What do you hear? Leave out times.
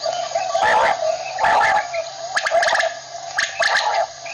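Common quail (batair) calling.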